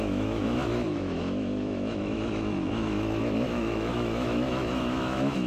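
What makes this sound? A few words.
dirt bike engine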